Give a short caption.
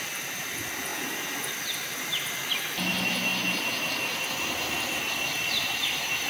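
Forest ambience: insects trilling steadily.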